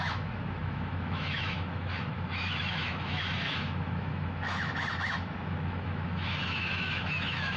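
The small electric drive motors of a homemade wooden RC toy tractor whine in short, wavering bursts of up to a second or so as it drives and stops, over a steady low hum.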